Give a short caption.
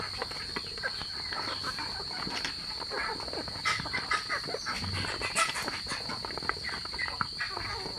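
Muscovy ducks, geese and chickens feeding together on rice from a basin: a dense, continuous run of bill pecks and taps with short chirps and peeps mixed in. A steady high-pitched whine runs underneath.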